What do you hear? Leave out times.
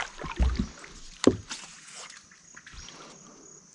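Water sloshing and lapping against a kayak hull as it drifts.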